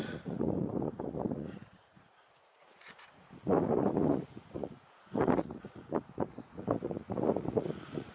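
Wind gusting over the camera microphone, coming and going in uneven surges. There is a lull of near quiet about two seconds in, then the gusts pick up again.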